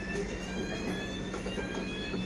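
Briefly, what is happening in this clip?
Zoomlion ZCC550 crawler crane travelling on its steel tracks: a steady engine hum under frequent clanking knocks from the tracks and repeated rising squeals.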